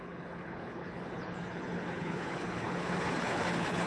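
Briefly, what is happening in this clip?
Tuned Suzuki Alto Turbo RS's 660cc turbocharged three-cylinder engine held flat out near its top speed of about 177 km/h, with tyre and wind noise, growing steadily louder as the car approaches.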